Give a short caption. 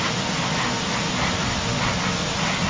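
A steady, even hiss of gas venting with a faint low hum beneath it: simulated launch-pad ambience.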